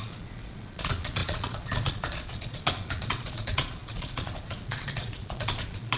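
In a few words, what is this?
keyboard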